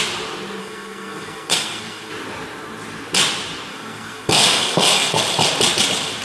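Barbell loaded with bumper plates touching down on a rubber gym floor three times, about a second and a half apart, during deadlift reps. Near the end it is dropped: a loud impact followed by several smaller bounces and rattles that die away over about a second and a half.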